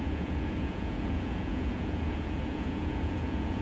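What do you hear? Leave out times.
Running sound inside a Hankyu 6300 series train car: a steady, deep rumble from the wheels and running gear on the track.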